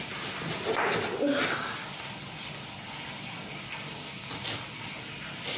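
Kitchen knife slicing an onion on a plastic cutting board: a few sharp taps as the blade comes down onto the board, the loudest about a second in.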